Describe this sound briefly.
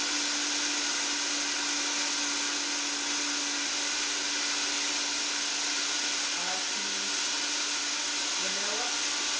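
A 1200-watt Montel Williams HealthMaster Elite blender runs loud and steady, blending almonds, ice and water into almond milk.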